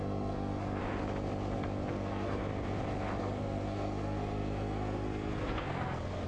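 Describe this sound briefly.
Honda scooter engine running steadily under way.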